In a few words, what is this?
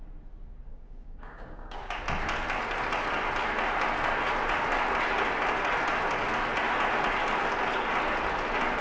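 audience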